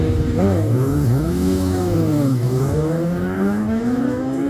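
Drag-racing motorcycle engines at full throttle, their pitch dipping sharply about a second in, then climbing steadily as the bikes accelerate down the strip.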